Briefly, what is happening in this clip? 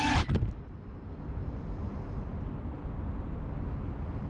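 GEPRC CineLog 35 FPV cinewhoop's motors and propellers whining at a steady pitch with a slight wobble.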